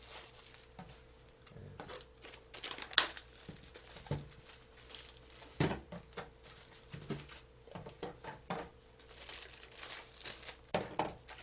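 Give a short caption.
Foil lids being peeled off small plastic yogurt-drink bottles and the bottles handled: scattered crinkling and light clicks.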